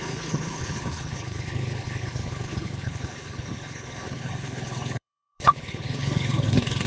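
Motorcycle engine running steadily while riding along a road, with a rapid, even pulse. The sound drops out for a moment about five seconds in, then carries on.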